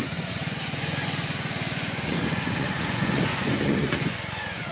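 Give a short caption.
Small motorcycle engine running close by as it rides along.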